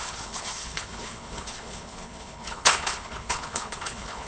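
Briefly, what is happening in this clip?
Scattered clicks and rustles of a plastic bag and kitchen dishes being handled during food preparation.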